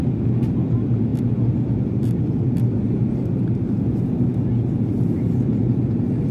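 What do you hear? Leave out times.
Jet airliner in cruise or descent heard from inside the cabin: a steady, deep rumble of engine and airflow noise with a constant low hum.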